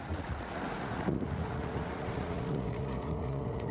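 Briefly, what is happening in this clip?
Hail and rain pelting a car's roof and windshield, heard from inside the cabin.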